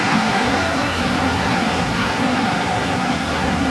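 Steady low hum and hiss of background room noise, with a faint thin tone that drifts slightly lower.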